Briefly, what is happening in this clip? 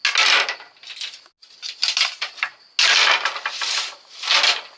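Irregular knocks and scrapes of hand-tool work on wood, about a dozen strokes at uneven intervals, each brief and sharp. Under them runs a steady, thin, high-pitched insect drone.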